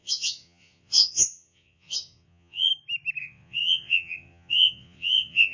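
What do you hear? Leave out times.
Long-tailed shrike singing.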